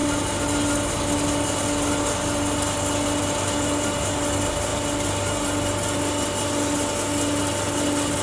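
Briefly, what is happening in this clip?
Automatic CNC horizontal band saw running under power with its bow feeding down.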